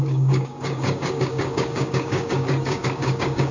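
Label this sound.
embroidery machine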